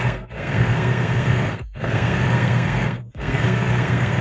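Usha Janome Dream Stitch electric sewing machine stitching a seam through buckram canvas. It runs in four steady spells of about a second and a half each, with a brief stop between them.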